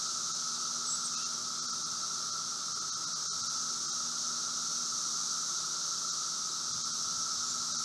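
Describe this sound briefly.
Steady, even chorus of Brood V 17-year periodical cicadas, Magicicada septendecim among them, with a constant low buzz and a higher hiss layered over it.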